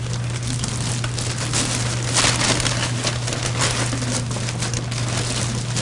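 Clear plastic wrapping crinkling and crackling as it is pulled off a framed photograph, loudest about two and a half seconds in, over a steady low hum.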